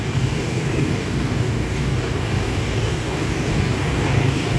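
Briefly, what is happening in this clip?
Steady street background noise, a dense low rumble of passing traffic, with two sharp ticks late on.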